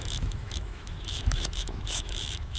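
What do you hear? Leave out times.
Fly reel's click-and-pawl check buzzing as a hooked trout runs and pulls line off the spool, in about a dozen short, irregular spurts.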